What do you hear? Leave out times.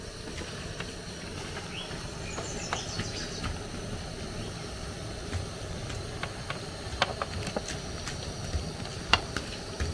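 Plantain puff puff dough balls deep-frying in a pan of hot oil, a steady sizzle and bubbling, with a few sharp clicks of a metal fork against the pan.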